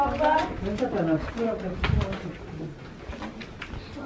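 Indistinct voices in a small stone tunnel, fading out about halfway through, followed by a few light taps.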